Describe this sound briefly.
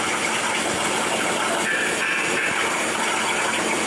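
CNC plasma cutter's torch cutting steel plate: a steady, loud hiss of the plasma arc.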